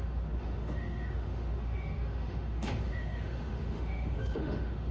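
Steady low hum inside a stopped 321 series electric commuter car with its doors open, with faint short tones at changing pitches. A knock comes about three seconds in, and a louder clack near the end as the sliding doors start to close.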